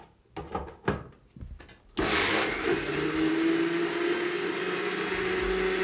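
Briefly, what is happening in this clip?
Countertop electric blender: a few knocks as the lidded jug is handled and set on its base.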